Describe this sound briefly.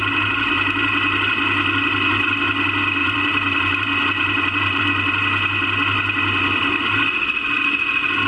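Motorcycle engine running at low road speed.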